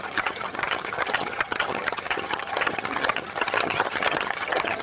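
A crowd applauding, a dense irregular patter of sharp claps with faint voices behind it.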